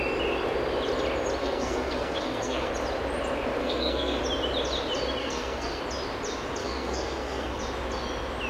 Morning forest near river and train 1
Sound of spring morning in forest. Birds are singing. A river flows nearby and a train runs in distance.
birds, river, train